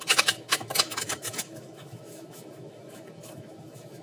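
A deck of tarot cards being riffle-shuffled: a fast rattle of card edges snapping past each other for about a second and a half, then only faint room tone.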